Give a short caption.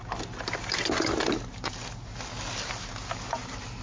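Handling noise from fitting a rubber seal onto a plastic pipe flange and moving a Drain Master electric waste valve into place: scattered rustles and light knocks.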